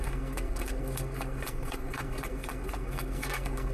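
Tarot cards being shuffled by hand: an irregular run of light clicks and snaps of card edges, several a second, over a low steady background hum.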